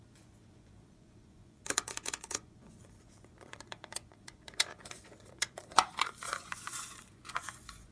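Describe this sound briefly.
Small plastic cosmetic containers and a plastic toy case being handled and opened: scattered clicks, clatters and rustling, in clusters.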